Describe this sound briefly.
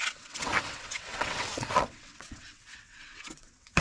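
Footsteps and scuffing of a person moving over a cave's dirt and rock floor, with irregular scrapes and a few sharp knocks.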